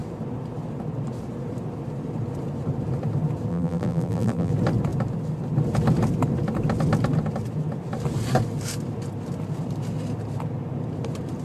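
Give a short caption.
Car driving on packed beach sand, heard from inside the cabin.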